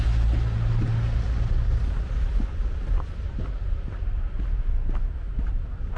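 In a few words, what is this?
footsteps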